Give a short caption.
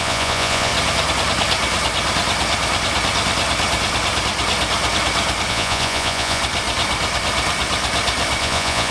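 A 1979 Ford F250's carbureted 351M V8 idling steadily while its carburetor is being tuned; the owner reports it running rich, with black smoke from the driver's side exhaust.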